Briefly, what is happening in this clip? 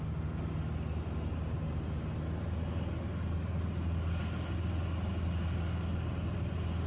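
Light single-engine propeller aircraft's piston engine and propeller droning steadily at cruise, heard from inside the cockpit.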